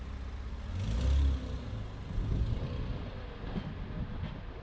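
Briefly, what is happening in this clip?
Yellow Porsche 911 GT3 RS replica sports car's engine rumbling at low speed as it is manoeuvred, with about five short throttle blips that swell and fall back.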